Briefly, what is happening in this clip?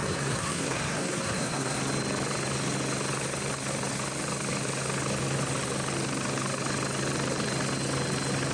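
Kazan Ansat air-ambulance helicopter running on the ground with its rotor turning, a steady loud turbine-and-rotor din from its twin turboshaft engines.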